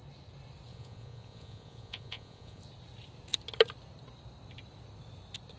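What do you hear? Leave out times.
Scissors snipping pigeon pea pods from the plant.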